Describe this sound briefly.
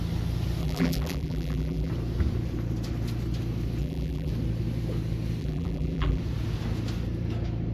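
An engine running steadily throughout.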